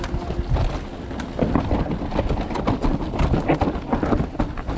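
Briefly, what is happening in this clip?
Mountain bike riding over a rough, technical dirt trail: tyres on dirt and rocks with irregular clattering and knocking as the bike bounces over bumps.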